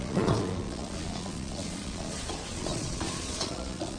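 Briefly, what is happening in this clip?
Kway teow (flat rice noodles) sizzling in a wok over a gas flame while a metal spatula stirs and tosses them, with scattered scrapes and clinks of the spatula against the wok.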